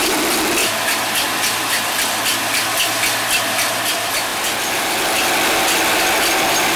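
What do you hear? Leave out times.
Small motor-driven grain mill running steadily as grain is fed through it.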